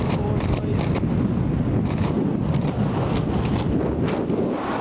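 Loud wind buffeting the camera's microphone during a tandem parachute descent under an open canopy, a continuous low rumble with irregular gusts.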